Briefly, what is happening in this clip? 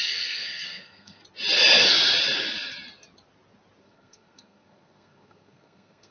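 A person breathing in with a long hiss.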